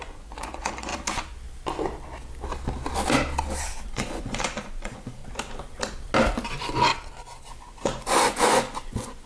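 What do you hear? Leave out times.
Wood rubbing and scraping as a small painted panel is fitted into an adjustable plywood panel holder and its sliding stays are pushed against the panel, with a few sharp knocks along the way.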